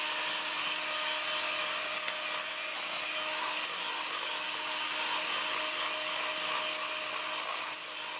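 Electric hand mixer running steadily, its beaters whirring through cream cheese and egg batter in a stainless steel bowl, with an even motor hum.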